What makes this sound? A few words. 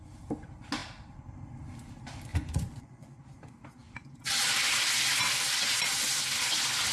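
frying chicken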